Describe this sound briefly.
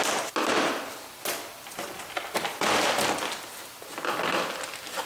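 Plastic clips of a car's front bumper lower cover unsnapping as the cover is pulled off. It makes a run of irregular snaps and knocks, with the plastic parts knocking together.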